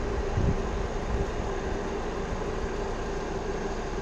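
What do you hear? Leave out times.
Volkswagen Vento 1.6 engine idling steadily under the open bonnet, a constant hum.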